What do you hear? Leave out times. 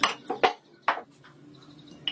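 Sandblaster nozzle blasting abrasive onto a wooden rifle stock inside a blast cabinet.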